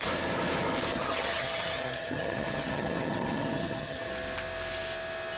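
Small battery-powered fan of a wood-gas camp stove running steadily with a hum, blowing air through the burning sticks while the stove has not yet fully fired up. A couple of knocks sound near the start.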